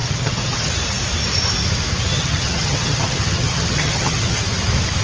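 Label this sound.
outdoor ambience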